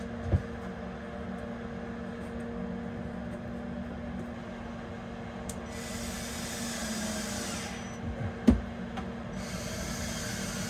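Cordless drill-driver running in two spells of about two seconds each, driving screws into a plastic vent-fan trim shroud, with a couple of sharp knocks and a steady low hum underneath.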